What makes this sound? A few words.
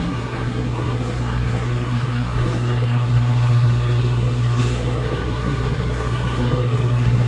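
room noise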